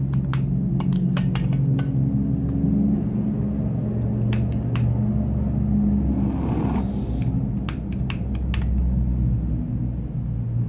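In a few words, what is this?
gas torch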